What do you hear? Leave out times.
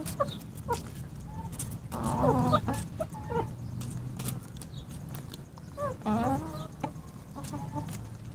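Backyard hens clucking and calling.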